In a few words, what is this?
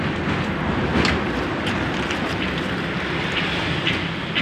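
motor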